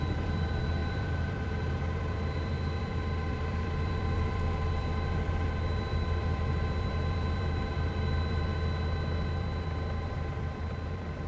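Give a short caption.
Steady drone of an aircraft's turbine engine: a low hum with a steady high whine above it.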